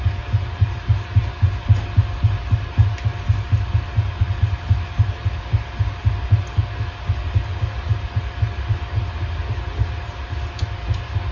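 Soft low thuds, several a second, from a silicone-tipped brush dabbing and rubbing a paper napkin down onto a resin mold, knocking through the table. A faint steady hum lies underneath.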